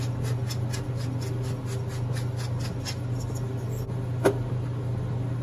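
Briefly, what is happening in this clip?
Pepper mill grinding black pepper.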